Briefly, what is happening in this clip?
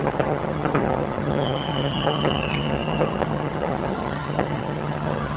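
Fireworks bursting in an irregular series of sharp bangs and pops over a steady background rumble.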